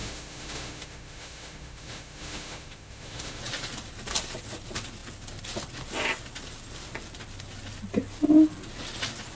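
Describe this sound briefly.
Artificial pine stems and wired ribbon rustling and crinkling as they are handled and fastened.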